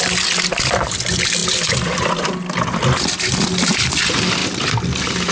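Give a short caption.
Campfire burning well, crackling steadily with a few louder pops, over a faint steady low hum.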